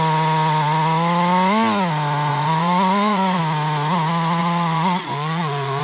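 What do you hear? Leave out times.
Two-stroke chainsaw cutting into the base of a tree trunk at high throttle, its note wavering down and up as the chain loads and frees in the wood.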